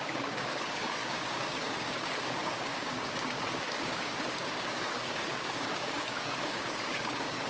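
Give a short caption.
Mountain stream rushing and splashing over rocks in small cascades: a steady, even rush of water.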